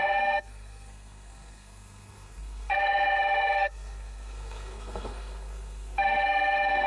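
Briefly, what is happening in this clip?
Telephone ringing.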